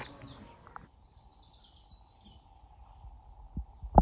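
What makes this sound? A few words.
footsteps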